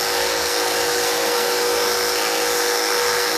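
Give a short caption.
Corded electric dog grooming clippers with a number 10 blade, running with a steady buzz as they shave the armpit and belly of a wet dog.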